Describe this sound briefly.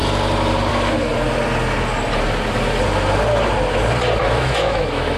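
Red Linde counterbalance forklift's engine running and revving up and down as it works at the trailer, with a few short knocks.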